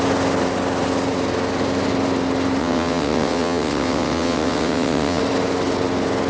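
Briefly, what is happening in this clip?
Single-engine Cessna light airplane's piston engine and propeller running steadily in cruise, heard from inside the cabin as a loud, even drone with a steady hum.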